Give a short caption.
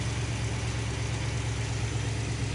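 Chrysler V8 engine with a Carter Thermoquad four-barrel carburetor idling steadily at about 1,000 rpm, the idle speed easing down slightly as it is backed off during idle tuning.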